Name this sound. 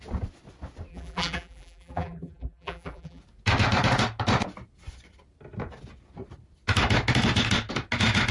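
hand tool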